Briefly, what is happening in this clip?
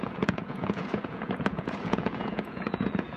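Many fireworks going off at once: a dense, continuous crackle of bangs and pops.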